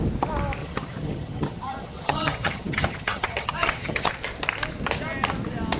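Outdoor tennis court ambience: scattered distant shouts and calls, sharp knocks of tennis balls being struck and bouncing on neighbouring courts, over a steady high-pitched hiss.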